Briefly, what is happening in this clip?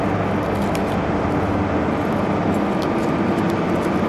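Aircraft engines of a C-130J Super Hercules running: a steady drone with a hum.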